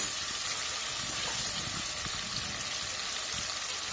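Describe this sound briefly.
Spice-coated fish and fried green banana pieces sizzling steadily in oil in a wok.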